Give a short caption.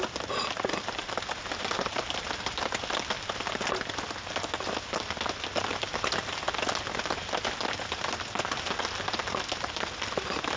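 Steady rain pattering in many small, irregular drops.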